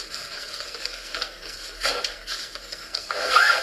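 Zipper being pulled along a nylon backpack pocket, with the fabric rustling as it is handled; short rasps about halfway and a longer one near the end.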